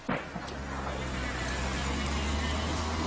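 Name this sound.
gunshot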